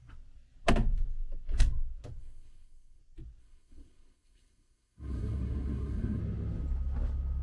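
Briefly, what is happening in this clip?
Scattered knocks and bumps aboard a small boat.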